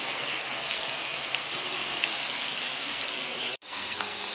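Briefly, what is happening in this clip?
Pork pieces sizzling steadily in a frying pan as the last of the cooking water boils off and the pork begins to fry in its own rendered fat.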